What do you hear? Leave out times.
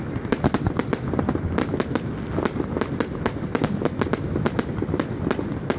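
Fireworks display.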